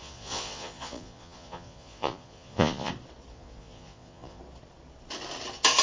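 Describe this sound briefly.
Handling noises from unpacking a bread maker.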